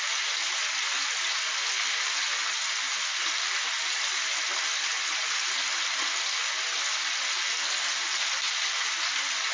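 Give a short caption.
Meat sizzling steadily in a frying pan.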